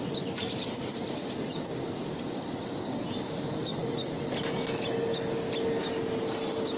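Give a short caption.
Small songbirds chirping and calling, many short high notes and quick trills overlapping throughout.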